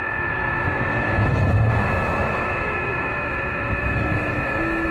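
HF transceiver's speaker playing weak-signal digital-mode traffic: several steady tones at different pitches, some stepping slightly up and down, over band hiss. A low rumble swells up briefly about one and a half seconds in.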